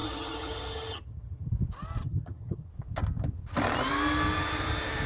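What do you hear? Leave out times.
Hilti cordless drill-driver with a socket bit backing out 10 mm screws.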